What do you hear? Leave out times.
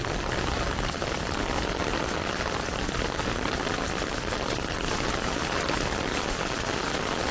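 Steady rain falling and pattering on surfaces, a continuous dense hiss of drops.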